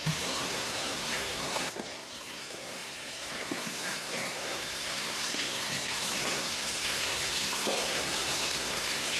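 Steady storm rain falling, a dense hiss with many separate drops clicking close by.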